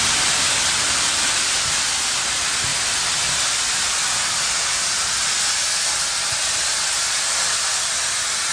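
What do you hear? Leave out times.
GWR steam tank locomotive blowing steam from its open cylinder drain cocks: a loud, steady hiss that starts suddenly.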